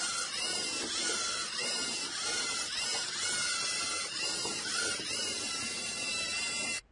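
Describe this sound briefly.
LEGO Mindstorms EV3 robot's geared servo motors whirring and whining as it edge-follows a line.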